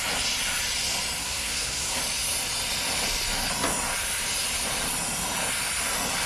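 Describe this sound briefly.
Oxy-acetylene torch flame hissing steadily as it heats the brazed copper line joints on an AC compressor to unbraze them.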